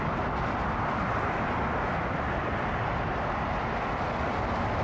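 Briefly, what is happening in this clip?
Steady jet roar from a taxiing Boeing C-17 Globemaster III's four turbofan engines, blended with road traffic passing close by.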